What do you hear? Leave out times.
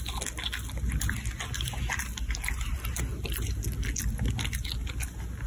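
A Shikoku dog chewing dried fish: faint, irregular crunching and clicking of teeth on the brittle, spiky bits.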